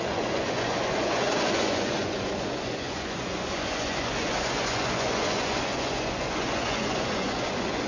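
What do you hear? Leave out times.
Freight cars of a long CSX mixed freight train rolling past.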